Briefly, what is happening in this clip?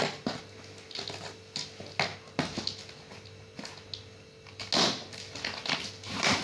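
Plastic packing tape on a cardboard box being punctured and torn open with a ballpoint pen, with irregular crackles and scrapes of tape and cardboard.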